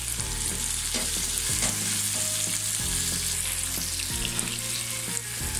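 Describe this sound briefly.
Chopped onions and dried red chillies sizzling steadily as they fry in hot oil in a nonstick pan, stirred now and then with a spatula: onions being fried for the tempering of a nihari.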